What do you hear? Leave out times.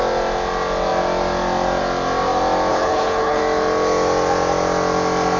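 A machine running steadily, a constant hum of several steady tones with a slow beat.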